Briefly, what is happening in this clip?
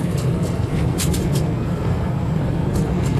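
Car driving on a rough dirt road, heard from inside the cabin: a steady low rumble of engine and tyres with scattered small rattles.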